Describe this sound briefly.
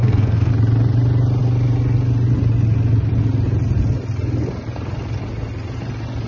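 Quad bike engine running steadily as the bike is ridden over sand, a loud low drone.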